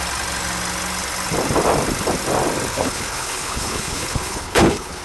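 2015 Kia Sorento's 2.4-liter GDI four-cylinder engine idling steadily, then a stretch of handling and rattling noise, and one loud thud about four seconds in as the hood is slammed shut.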